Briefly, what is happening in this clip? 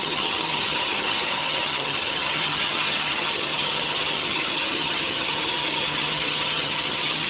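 Vertical band sawmill blade running lengthwise through a heavy joar wood beam, a steady sawing noise.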